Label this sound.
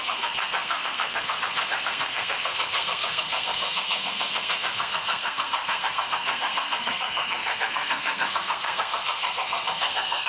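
model locomotive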